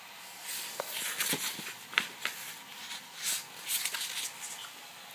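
Soft rustling and scattered light taps of a picture book being picked up and opened, most of it in the middle of the stretch.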